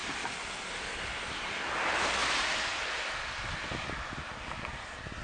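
Wind buffeting the microphone of a camera carried on a moving bicycle, a steady rushing noise. About one and a half seconds in, a car's tyre noise swells and fades as it overtakes.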